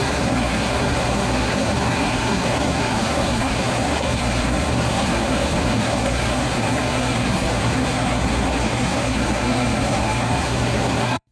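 Steady machine hum: an even rushing noise over a low drone, unchanging, cutting off suddenly near the end.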